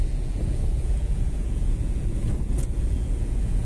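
Steady low rumble of a small car driving on an unpaved dirt road, heard from inside the cabin: engine, tyres on the dirt track and some wind noise.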